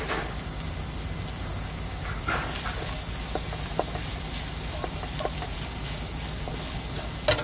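Pork, garlic and ginger frying in a little oil in a wok: steady sizzling with small pops and the scrape of a wooden spatula stirring. A sharp knock comes near the end.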